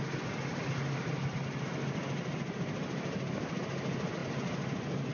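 Small helicopter in flight, heard from inside the cabin: steady engine and rotor noise with a strong low hum under a broad rush of air.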